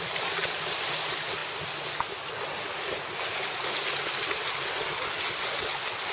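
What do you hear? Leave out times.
Wind buffeting the microphone over the rush of water and waves.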